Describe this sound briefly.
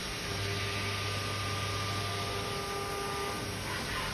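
CNC milling machine cutting metal with an end mill under flood coolant: a steady machining tone over the hiss of coolant spray.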